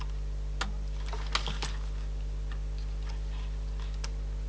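A few small, scattered clicks and taps from handling a Walkman's cassette mechanism while its new drive belt is being checked for tension, over a steady low electrical hum.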